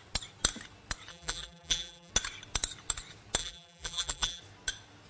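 A metal spoon clinking against a metal stand-mixer bowl while yogurt is spooned in, a run of sharp clinks about two or three a second, unevenly spaced.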